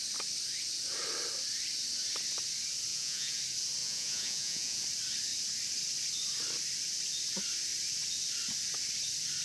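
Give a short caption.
Steady high insect drone.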